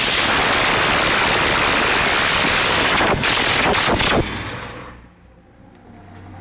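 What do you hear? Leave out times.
A 1945 Willys CJ-2 jeep's engine running loud and ragged, worked by hand at the carburettor.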